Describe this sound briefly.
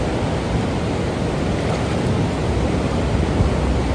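Brown floodwater pouring over a low dam and churning in the pool below, a steady rushing roar.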